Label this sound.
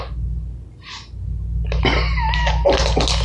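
plastic bag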